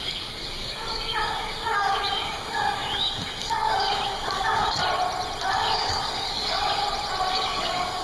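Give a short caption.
A pack of hounds baying faintly in chorus as they run a black bear's track.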